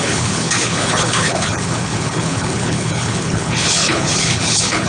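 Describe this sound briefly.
Food sizzling on a Mongolian barbecue flat-top griddle as a cook stirs and turns it.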